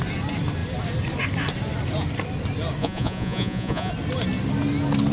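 Outdoor city ambience: a steady low rumble of road traffic with scattered distant voices and a few sharp clicks. Near the end a low engine note holds steady for a couple of seconds.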